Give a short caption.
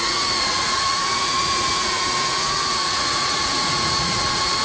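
FPV racing drone's brushless motors and propellers whining in flight: a loud, high, steady whine that wavers slightly in pitch, over a constant hiss.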